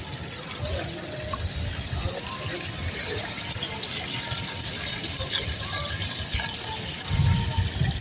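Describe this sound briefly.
Small cascading garden fountain.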